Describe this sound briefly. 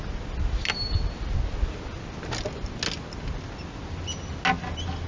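Scattered sharp clicks and knocks of fishing gear being handled on a boat deck.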